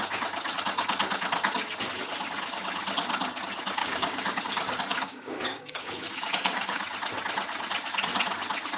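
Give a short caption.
Spoon beating thick rice-and-urad-dal batter against the sides of a glass bowl: a fast, continuous run of clicks and wet slaps.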